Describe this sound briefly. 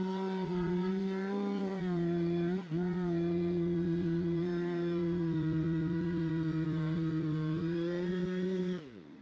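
Two-stroke Stihl chainsaw cutting into a standing tree trunk, revving to full throttle in bursts and dropping back to idle between them.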